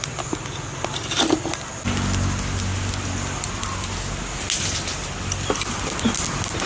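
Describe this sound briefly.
Twig and charcoal fire crackling in a clay bucket stove as the kindling catches.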